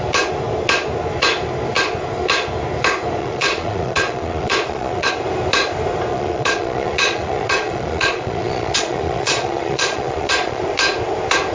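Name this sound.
hammer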